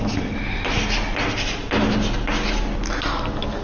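Chalk writing on a chalkboard: quiet, short taps and scratches, one stroke about every half second, as a number is written.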